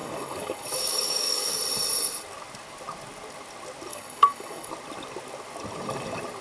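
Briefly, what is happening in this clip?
Scuba diver's exhaled bubbles from a regulator, heard underwater.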